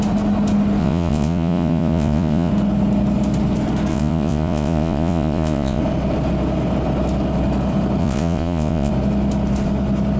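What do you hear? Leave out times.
Mercedes-Benz Citaro G articulated city bus with Voith automatic gearbox driving, heard from inside the passenger saloon: a steady diesel engine and drivetrain drone with road noise.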